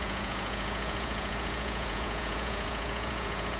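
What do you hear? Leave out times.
Engine of a tracked hydraulic drilling rig running steadily while it cores into bedrock.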